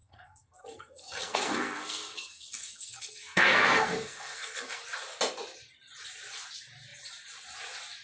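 Water from a garden hose splashing onto a wet dog and the tiled floor during its bath, coming in uneven gushes, loudest about three and a half seconds in.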